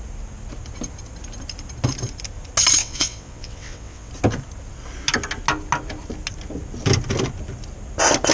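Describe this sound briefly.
Husky reactionless impact air ratchet on a long extension hammering at a bolt, first in quick separate bursts.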